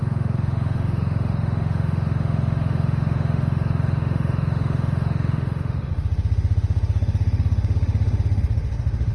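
Riding lawn mower's small engine running steadily. About six seconds in, the sound changes to a lower, more strongly pulsing engine note.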